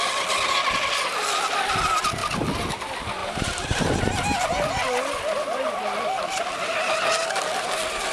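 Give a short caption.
Radio-controlled racing hydroplanes running flat out, a high whine that wavers in pitch as they corner, over the hiss of their spray on the water.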